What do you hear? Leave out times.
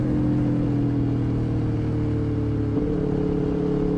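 Aprilia V4 motorcycle engine heard from the rider's seat, holding a steady drone at cruising speed over rushing wind.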